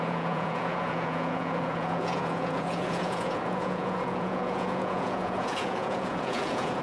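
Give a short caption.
Škoda 15TrM trolleybus driving in city traffic, heard from the cab.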